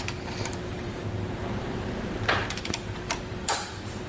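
Torque wrench ratcheting and clicking on the hitch's hex mounting bolts as they are torqued to spec: a quick run of clicks at the start, another about two and a half seconds in, then single clicks.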